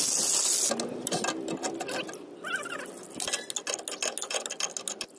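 Mains water gushing and spraying from an open supply pipe, cut off about half a second in. Then a run of light clicks and taps as pipe fittings are handled, dying away near the end.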